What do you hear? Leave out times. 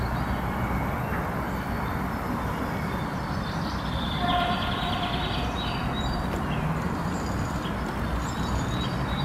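Burst LiPo battery pack venting smoke with a steady hiss.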